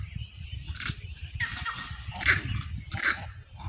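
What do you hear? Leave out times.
Monkeys screeching during a fight.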